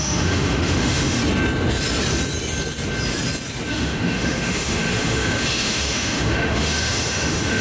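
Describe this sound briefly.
A locomotive air horn sounds three blasts.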